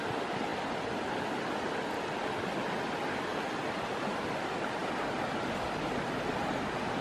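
Steady outdoor rushing noise, an even hiss with no distinct events.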